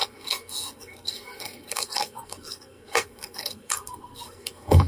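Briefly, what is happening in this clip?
Paper being handled and folded by hand: scattered crisp rustles and crinkles.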